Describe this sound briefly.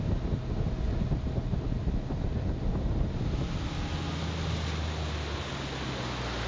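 Boat motor running under way, with steady wind and rushing water over it.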